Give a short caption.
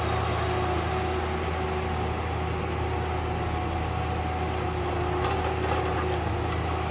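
Heavy logging machinery running steadily: the Barko 595ML log loader and the CSI DL 4400 slasher saw give a low engine drone with a steady whine above it and a few faint knocks.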